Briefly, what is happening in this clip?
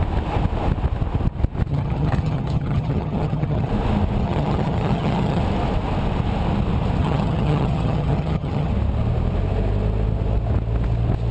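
Toyota Prado's 1KZ-TE 3.0-litre four-cylinder turbo-diesel running through a 3-inch aftermarket exhaust with a vortex muffler and resonator, heard while driving.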